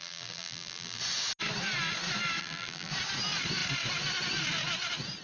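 An angle grinder's wheel grinds hissing against the burr bit of a die grinder, sharpening it. After a sudden break, an electric die grinder with a rotary burr carves into wood, its motor whine wavering up and down with the load, and it cuts off suddenly near the end.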